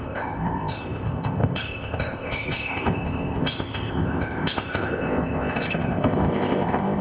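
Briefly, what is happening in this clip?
TTC PCC streetcar No. 4600 rolling along the track and passing directly over the microphone. As it approaches there is a run of sharp clicks with ringing tones.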